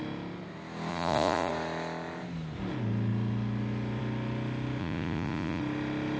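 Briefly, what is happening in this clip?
1966 Volkswagen Beetle's 1776 cc air-cooled flat-four engine under hard acceleration, heard from inside the cabin.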